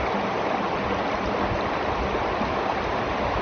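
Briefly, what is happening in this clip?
Creek water flowing steadily over stones.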